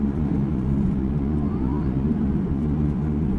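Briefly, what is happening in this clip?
Steady low rumble inside the cabin of a Boeing 737-800, its CFM56 turbofan engines and airflow heard from a seat over the wing.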